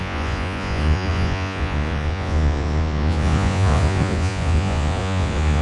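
Wind buffeting the microphone: a loud, fluctuating low rumble with a rushing hiss over it.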